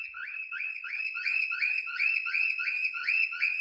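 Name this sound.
chainsaw, cockatiel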